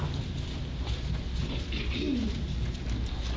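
Soft rustling and light ticks of thin Bible pages being leafed through over a steady low room hum, with one short low sliding sound about two and a half seconds in.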